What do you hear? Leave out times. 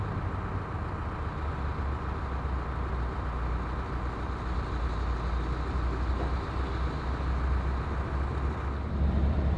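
Heavy diesel engines running steadily: a low, even engine hum with no sudden events.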